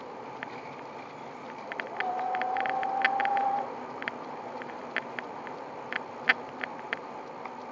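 Rented electric bicycle's 250 W hub motor humming and buzzing as it rides, with scattered clicks and rattles from the bike on the road. About two seconds in, a louder steady whine comes in, rises slightly, and stops after about a second and a half.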